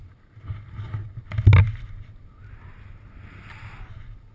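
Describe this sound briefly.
Skis hissing and scraping over steep snow, with wind on the microphone, growing louder as the skier gathers speed.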